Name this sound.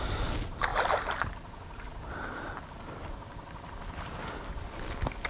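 fish splashing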